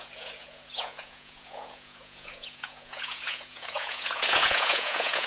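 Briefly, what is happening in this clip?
Plains zebra herd at a waterhole.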